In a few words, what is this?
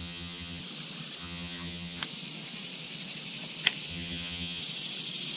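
insects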